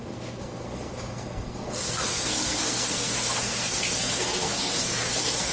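Kitchen tap running in a steady stream for about four seconds, turned on about two seconds in and shut off sharply.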